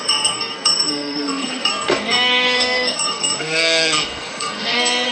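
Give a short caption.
Sheep of a grazing flock bleating, about five separate calls.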